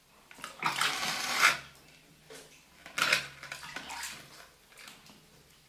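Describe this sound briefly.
Water poured and splashed over a baby monkey to rinse it off, in three short gushes.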